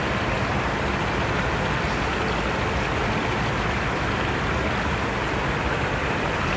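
Steady, even hiss of ambient noise at a constant level, with no bird calls.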